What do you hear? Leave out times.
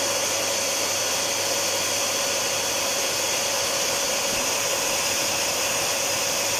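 Heavy-duty drum vacuum cleaner, model 9800YJ, running continuously: a steady rush of air under a constant motor whine.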